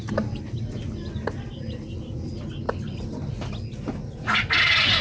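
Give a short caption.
Broody hen clucking to her newly hatched chicks, with the chicks peeping and many short ticks throughout.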